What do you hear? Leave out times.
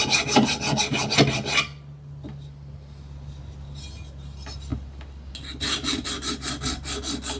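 A needle file rasping back and forth on the die-cast metal trailer of a Dinky Toys car transporter, smoothing the edges of its side openings.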